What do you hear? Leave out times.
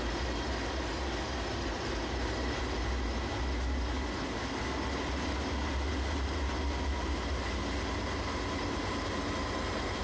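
GE AC44CW diesel-electric freight locomotives (16-cylinder engines) running as the freight train moves slowly past: a steady, heavy low engine drone over the rolling of freight-car wheels on the rails, with a faint steady whine.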